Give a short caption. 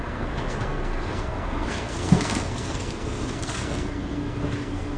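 Plastic cups and mixing tools being handled on a work table.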